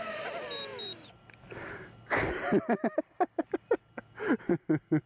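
DJI Avata 2's motors and ducted propellers spinning down after landing: the whine slides down in pitch and stops about a second in, with a rapidly pulsing high beep over it until then. Then, from about two and a half seconds in, comes a louder quick run of short chirping clicks.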